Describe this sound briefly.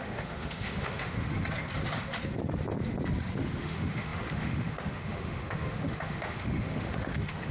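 A building fire burning through its roof, with frequent short, sharp crackles and pops over a steady low rumble. Indistinct voices of onlookers are mixed in.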